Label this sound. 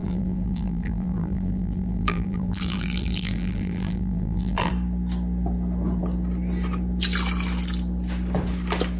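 water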